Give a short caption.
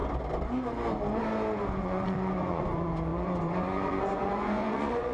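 In-cabin sound of a Peugeot 208 R2 rally car's naturally aspirated 1.6-litre four-cylinder engine driven flat out. The revs climb and fall again and again as it changes gear and brakes for corners.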